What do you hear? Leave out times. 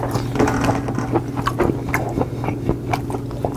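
Close-up mouth sounds of someone chewing raw yellowtail sashimi: soft wet smacks and small irregular clicks, over a faint steady hum.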